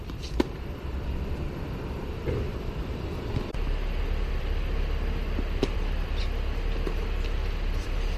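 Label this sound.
tennis ball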